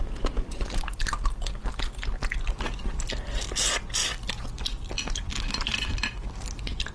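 Close-miked eating of boiled crayfish: shells cracking and being pulled apart, with biting, chewing and sucking of the meat. It sounds as a dense run of small clicks and crunches.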